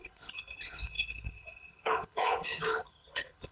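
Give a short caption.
Scattered light clinks and knocks of kitchen utensils against cookware and dishes, a few leaving a brief ringing tone.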